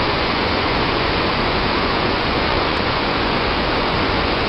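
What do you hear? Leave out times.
Waterfall and whitewater river rushing.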